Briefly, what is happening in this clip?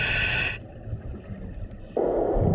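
Scuba diver breathing underwater through a regulator.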